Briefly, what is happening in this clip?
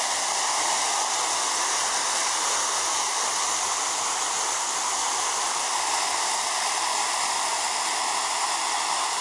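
Floodwater rushing and churning in whitewater rapids.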